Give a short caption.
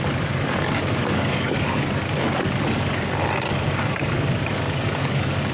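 Spinning rod and reel being handled and cast: scattered small clicks and knocks over a steady low hum.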